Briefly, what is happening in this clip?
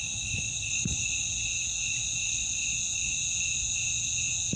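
Steady chorus of night insects, several high-pitched trills, one of them finely pulsing, running on evenly. A dozen or so short soft knocks are scattered through it.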